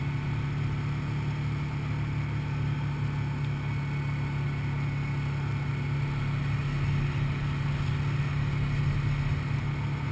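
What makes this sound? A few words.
ATV engine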